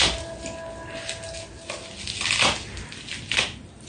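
Plastic bubble wrap rustling and crinkling as it is unwrapped by hand, with about three sharp crackles.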